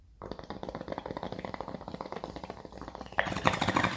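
Water bubbling in a zigzag-neck glass bong as smoke is drawn through it: a fast, steady gurgle that turns louder and hissier about three and a half seconds in.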